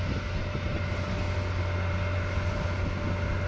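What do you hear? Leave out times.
Motorboat engine running steadily under way, a low hum with a steady whine above it, over water rushing past the hull and wind on the microphone.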